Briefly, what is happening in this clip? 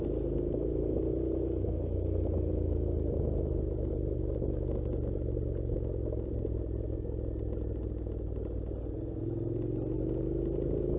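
Honda NC700's 670 cc parallel-twin engine running as the motorcycle is ridden off-road, its pitch rising and falling with the throttle.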